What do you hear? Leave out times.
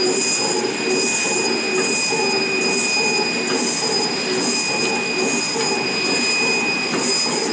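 Automatic candle printing machine running steadily.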